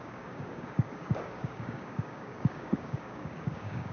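Irregular dull low thumps and bumps from a handheld microphone being handled, about a dozen over a few seconds, over faint room tone.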